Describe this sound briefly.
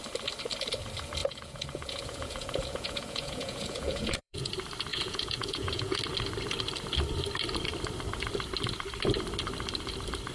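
Ambient sound recorded underwater over a rocky reef: a dense, irregular crackle of small clicks and pops.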